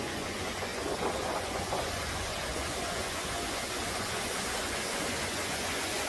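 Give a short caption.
Rough, storm-driven sea surf breaking and churning: a dense, steady rush of noise, with wind buffeting the microphone.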